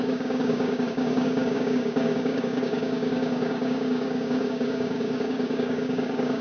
ultra-long-90second-drumroll ceremony
90 second version of a drum roll for request. Extended.
Sound ID is: 569906